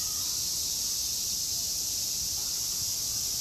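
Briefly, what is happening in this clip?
A dense chorus of summer insects buzzing steadily at a high pitch.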